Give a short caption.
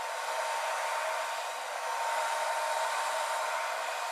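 Handheld hair dryer blowing steadily, a rush of air with a thin steady whine above it. The level swells slightly now and then.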